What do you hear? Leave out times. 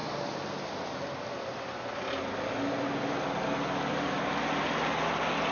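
Steady hum of distant city traffic, an even wash of noise with a faint low drone running through it.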